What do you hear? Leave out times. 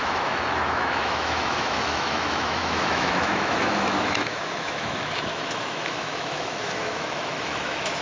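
Fire truck diesel engines and city street traffic running steadily.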